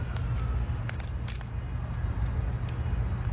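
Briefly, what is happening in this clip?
Wire strippers clicking as they cut and strip the insulation off electrical cord wires: a few small metallic snips in two short clusters over a steady low rumble.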